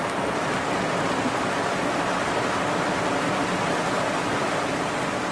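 Flash flood of muddy, debris-laden water rushing down a desert wash: a steady, loud rush of moving water.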